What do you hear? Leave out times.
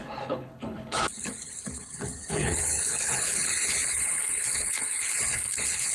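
A few clatters and knocks.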